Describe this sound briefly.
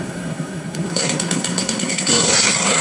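A 48V 1200W rear hub motor of an e-bike conversion kit powered up and spinning the rear wheel on its first test, a mechanical whir with rapid ratchet-like clicking from the freewheel.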